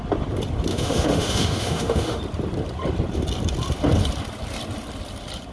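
Earthmoving machinery working soil and rock: a low engine rumble with crunching and several sharp knocks, fading toward the end.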